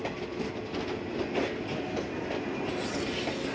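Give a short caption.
Yellow electric multiple-unit train of the Okayama depot's D25 set approaching and passing, its wheels clicking over the rail joints.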